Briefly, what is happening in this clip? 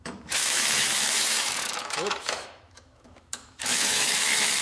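Hand ratchet wrench clicking quickly as it is swung back and forth, driving a bolt to fasten a hitch to a snowmobile's rear bumper, in three runs separated by short pauses.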